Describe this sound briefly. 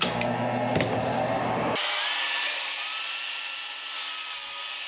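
12-inch sliding compound miter saw running and cutting across a full-depth pine stair tread.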